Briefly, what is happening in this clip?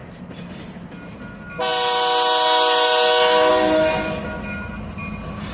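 First Coast Railroad diesel locomotive's multi-chime air horn sounding for a grade crossing: three blasts, the third the longest.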